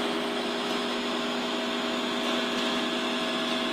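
Creality Ender 3's stepper motors running as the printhead travels to the next bed-levelling point: a faint, steady hum of several even tones.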